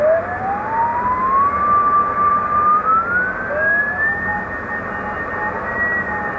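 ICOM IC-725 HF transceiver in USB receive: a hiss of band noise with a clear whistling beat tone over it. The tone rises smoothly in pitch from low to high over about five seconds, levels off, and dips slightly near the end. A fainter second tone joins about halfway through.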